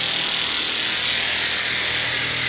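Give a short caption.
1985 Ford F250 pickup's engine running hard under full load as the truck drags a pulling sled, a loud steady drone with a lot of hiss.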